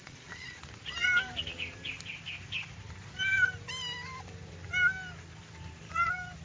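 Kitten meowing over and over, a short meow every second or so.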